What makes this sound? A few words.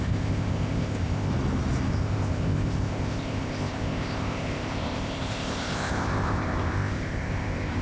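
engine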